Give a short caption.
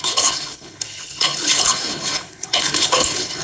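A metal ladle scraping and clinking against the inside of a pressure cooker as brinjals in thick spiced tomato masala are stirred.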